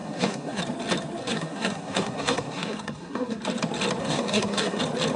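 Domestic electric sewing machine stitching bias binding onto a neckline at a steady pace. The needle strokes come in a rapid, even rhythm.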